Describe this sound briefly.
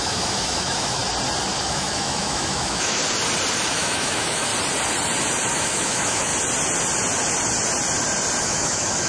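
F-35B Lightning II jet engines running at high power on a ship's flight deck: a loud, steady rush of jet noise with no break.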